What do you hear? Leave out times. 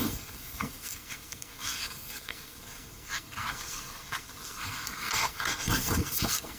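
Paper pages of a large, thick book being handled and turned by hand: faint scattered rustles and brushes of paper.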